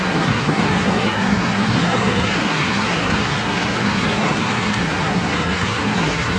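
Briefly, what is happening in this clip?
Steady road and wind noise inside a moving car's cabin at highway speed: tyres on asphalt and rushing air, with a low hum underneath.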